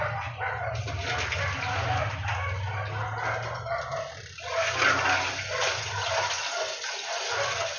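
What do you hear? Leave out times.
Arroz valenciana bubbling under a glass lid as it simmers: a quick run of short bubbling blips over a steady hiss.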